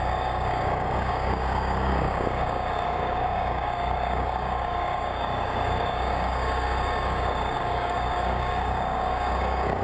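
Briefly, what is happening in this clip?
Radio-controlled helicopter's motor and rotor running in flight, heard from a camera mounted on the helicopter: a steady high whine that wavers slightly in pitch.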